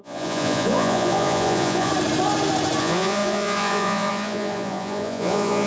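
Motorcycle engine revved hard: the pitch rises quickly about a second in, then is held at a steady high pitch from about halfway, dipping briefly near the end.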